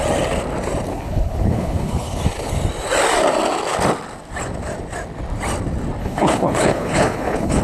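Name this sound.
gravel crunch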